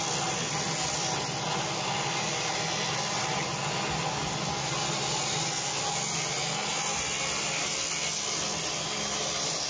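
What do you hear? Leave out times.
Electric sheep shears running steadily as they cut through a sheep's fleece: a constant motor hum with a high buzzing hiss, swelling slightly as the cutter bites.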